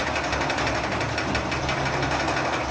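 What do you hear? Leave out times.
Several small electric wool-spinning machines running together, a steady fast mechanical rattle and hum.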